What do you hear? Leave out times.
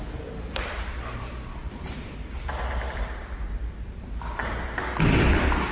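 Table tennis ball clicking back and forth in rallies, struck by paddles and bouncing on the table, with short pauses between points.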